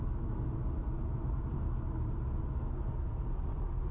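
Car driving along the road: a steady, loud, low rumble of road and engine noise.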